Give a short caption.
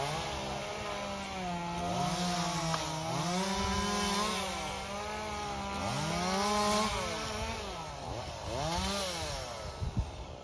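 Chainsaw running, its engine pitch rising and falling again and again as it is throttled up and down while cutting.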